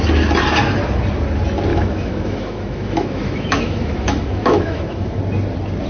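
A spatula stirring a thick vegetable curry in a stainless steel pot, scraping through it over a steady sizzle of the cooking curry. The spatula knocks against the pot three times, sharply, a little past halfway.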